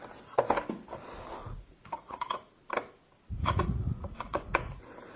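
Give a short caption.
Small irregular plastic clicks and taps as a screwdriver turns the battery-cover screw of a plastic Hot Wheels track booster and the toy is handled.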